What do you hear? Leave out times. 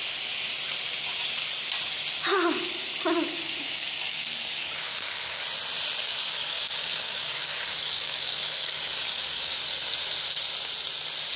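Beef sizzling on a hot barbecue pan, a steady frying hiss.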